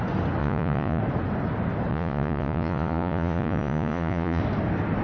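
Boeing 929 Jetfoil running foilborne at speed: a steady rushing roar from its gas turbines and waterjets, with a faint low hum underneath.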